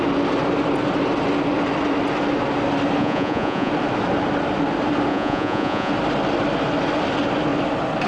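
Diesel engine of a SUNTON SE220 amphibious excavator running steadily with a constant low hum, and a brief knock near the end.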